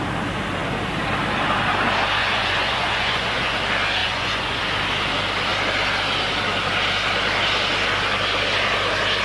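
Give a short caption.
Steam locomotive working hard.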